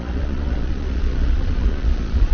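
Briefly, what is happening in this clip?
City street traffic on a wet night.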